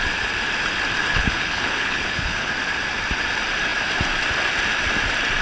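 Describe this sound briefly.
Shallow river rapids rushing steadily over rock ledges.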